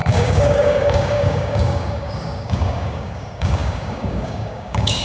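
A basketball bouncing on a hardwood gym floor, with a sharp thump about once a second.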